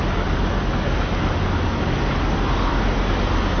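Steady low rumble of idling diesel semi-trucks, with no single event standing out.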